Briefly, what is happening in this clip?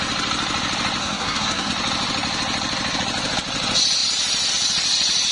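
Large circular saw, belt-driven by a stationary engine, running steadily while ripping a coconut-palm log into planks. Its sound shifts several times as the blade passes into and out of the wood.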